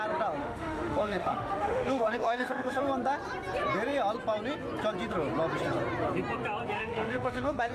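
Speech only: a man talking, with the chatter of people around him.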